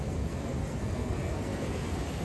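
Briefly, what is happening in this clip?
Ocean surf washing in over a rocky cobble beach, foaming water rushing between boulders and draining back.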